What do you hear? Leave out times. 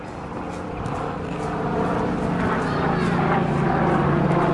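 A steady droning hum made of several tones together.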